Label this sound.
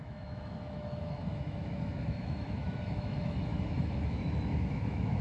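train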